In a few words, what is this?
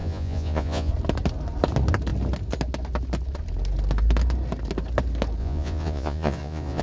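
hail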